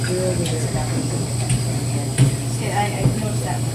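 Low background talk from several people in a room, over a steady low hum, with one sharp click about two and a half seconds in.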